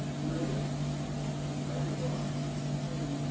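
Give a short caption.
Steady machine hum, holding a few fixed pitches.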